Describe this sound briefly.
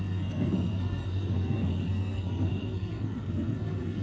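Keikyu 2100-series electric train running at speed, heard from inside the front car: a steady, loud rumble of wheels on rails.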